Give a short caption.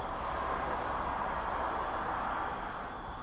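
Road traffic noise.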